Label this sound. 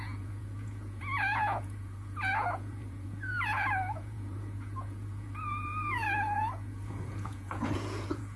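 puppy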